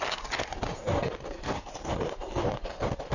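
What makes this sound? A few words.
ice chewing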